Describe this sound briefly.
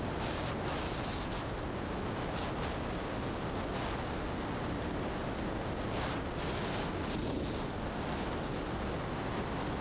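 Strong wind rushing over the microphone of a camera on a windfoil rig travelling at speed, a steady loud buffeting, mixed with the hiss of water passing the board.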